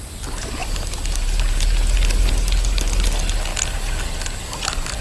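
Spinning reel being cranked to wind in the line after a missed hook set: faint small clicks from the reel, over a low rumble of rod and reel handling.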